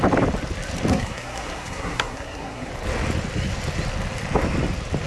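Wind rumbling on the microphone of a moving bicycle rider, with brief snatches of voices.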